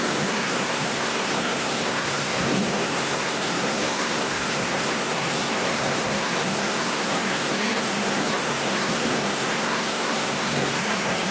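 Steady loud rush of water from an underground river in a limestone cave, an even roar that does not change in level.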